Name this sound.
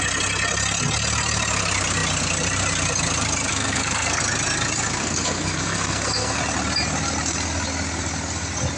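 tractor engine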